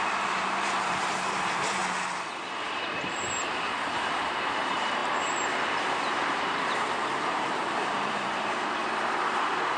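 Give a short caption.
Jet airliner engines at taxi power, a steady rushing noise.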